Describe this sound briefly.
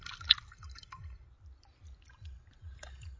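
Water splashing and mud squelching as hands and a struggling fish churn shallow muddy water, in bursts.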